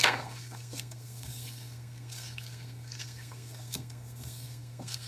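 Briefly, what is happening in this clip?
Pages of a paperback book being handled and turned by hand: soft paper rustles with a few faint taps, over a steady low electrical hum.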